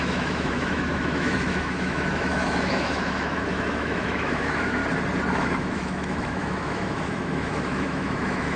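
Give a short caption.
Steady road noise and engine drone inside a pickup truck's cab cruising at highway speed, about 60 mph.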